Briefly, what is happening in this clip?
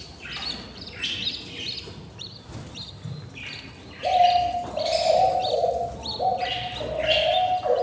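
Budgies chirping in many short, high calls.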